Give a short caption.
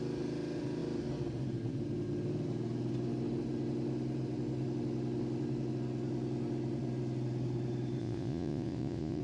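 The Mustang's 347 stroker small-block V8, built on a 302 block with FiTech fuel injection, running at idle.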